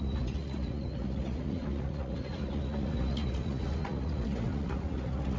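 Trommel screen running with a steady low rumble and a thin, high-pitched squeal over it, plus a few sharp clicks; the squeal is a squeaking bearing, which sounds like a dying cat.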